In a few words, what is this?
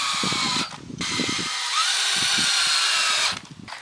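cordless drill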